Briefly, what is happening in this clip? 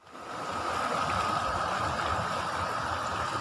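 Water flowing steadily in stone-lined irrigation channels.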